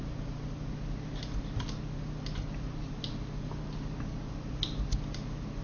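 Computer keyboard and mouse clicking: about a dozen irregular taps and clicks, starting about one and a half seconds in and stopping near the end, over a steady low hum.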